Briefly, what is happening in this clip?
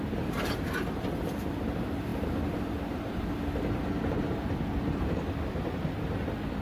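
Off-road vehicle driving slowly over a rough dirt track: a steady engine drone under the rattle and jolting of the body over the ruts, with a few sharp knocks.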